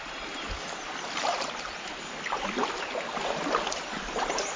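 Small creek's water flowing and gurgling, with short faint high ticks and squeaks scattered through.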